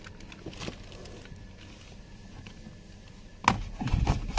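Hard plastic steering-column parts handled by hand: a faint click or two, then about three-quarters of the way in a sharp plastic click followed by a few quick knocks as the column cover and clock spring are moved.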